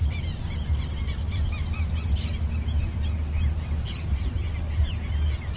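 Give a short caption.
Many birds calling at once in a dense chorus of short, quick chirps, over a steady low rumble.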